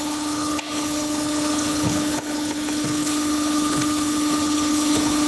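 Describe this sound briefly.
A steady mechanical hum with a constant low tone, under a wash of machine noise and scattered light clicks and knocks.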